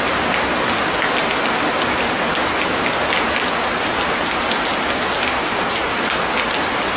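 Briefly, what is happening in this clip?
Steady rain.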